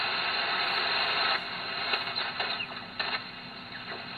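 Ten-Tec Jupiter 538 HF transceiver's receiver audio as its tuning dial sweeps down the 40-metre band in lower sideband: a steady hiss of band noise, easing about one and a half seconds in, with short chirps that slide in pitch as the dial passes over signals.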